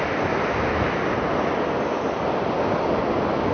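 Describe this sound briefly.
Surf washing up and over wet sand at the shoreline, a continuous rushing hiss that swells and fades as each wash comes in and drains back, with wind blowing on the microphone.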